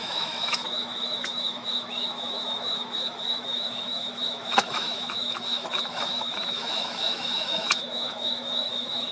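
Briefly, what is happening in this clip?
Crickets chirping in a steady, high, rapidly pulsing trill.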